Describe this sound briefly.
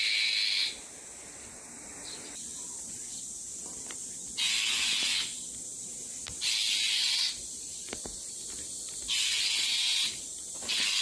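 Bull-headed shrike parent giving harsh, noisy rasping calls in defence of its nest of chicks.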